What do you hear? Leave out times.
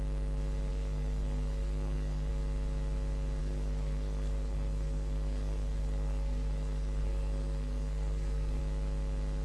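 Steady electrical mains hum with a buzz of evenly spaced overtones, unchanging throughout, with nothing else heard.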